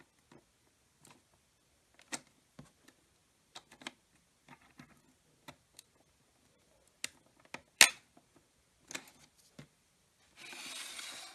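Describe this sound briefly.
Lego Technic plastic pieces being handled and pressed together.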